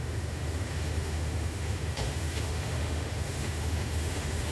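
Papadams frying in hot oil in a wok: a faint sizzle over a steady low hum, with a light click of a metal utensil against the wok about two seconds in and again near the end.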